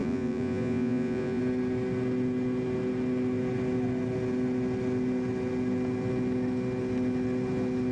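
Steady cabin noise of an MD-80 airliner climbing after takeoff. The tail-mounted Pratt & Whitney JT8D turbofans make a constant drone carrying several steady tones over the rush of air along the fuselage.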